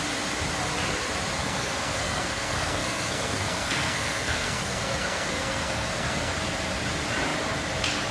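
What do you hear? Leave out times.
Holztek R1V9F CNC nesting router cutting a wood panel: the spindle and dust extraction run as a steady mechanical noise with a low hum, and a few faint ticks.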